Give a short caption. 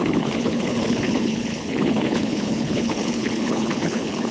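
Mountain bike riding down a dirt trail: steady rumble of tyres on dirt and loose rock, with frequent small clicks and rattles from the bike over bumps.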